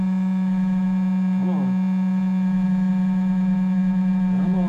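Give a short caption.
Pipe King pipe-smoking machine's electric air pump running with a loud, steady hum, drawing air through a lit corncob pipe.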